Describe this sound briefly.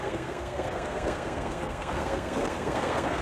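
Diesel engine of a Caterpillar military loader running, a steady noisy sound with a low hum underneath.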